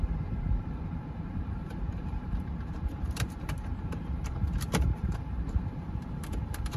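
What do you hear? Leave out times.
Plastic dashboard trim clicking and snapping as it is pried and pulled by hand, in scattered single clicks.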